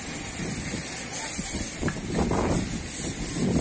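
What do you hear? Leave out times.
Car-wash yard sound: people talking over a steady high hiss of water spray.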